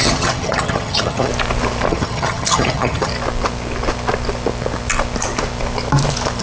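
Close-miked chewing of a mouthful of mutton vindaloo curry: small irregular wet clicks and smacks of the mouth, over a faint steady low hum.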